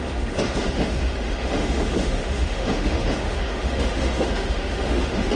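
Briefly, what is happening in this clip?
Model train running along its track with a steady rumble and wheel clatter.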